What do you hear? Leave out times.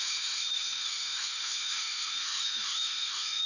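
Skull Shaver Pitbull Platinum Pro electric head shaver running as it is drawn over the scalp.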